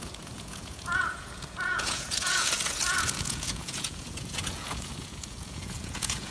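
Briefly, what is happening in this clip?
A crow cawing.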